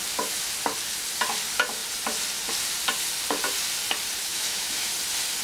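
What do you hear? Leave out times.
Chopped onion and green bell pepper sizzling in hot oil in a frying pan as they are sautéed, with a steady hiss.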